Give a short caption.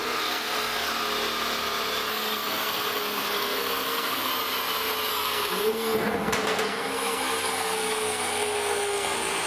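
BMW M140i's turbocharged B58 straight-six, through a stainless steel performance exhaust with de-cat downpipe and the exhaust flap closed, revving hard on a chassis dyno.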